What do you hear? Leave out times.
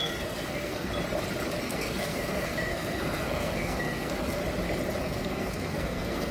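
Tubular wind chime ringing irregularly, short scattered notes, over a steady rushing noise of strong storm wind.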